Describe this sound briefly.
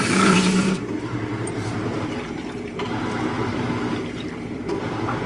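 Top-loading washing machine filling its tub: a steady rush of water over a low hum.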